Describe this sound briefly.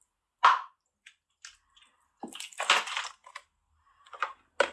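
Plastic squeeze bottle of lemon juice squeezed over the dessert in a few short squirts, the last ones coming quickly one after another.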